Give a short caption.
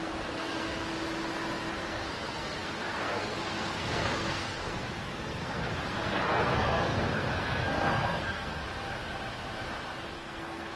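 Jet engines of an All Nippon Airways Boeing 777 at takeoff power during the takeoff roll and rotation: a steady jet roar with a low hum.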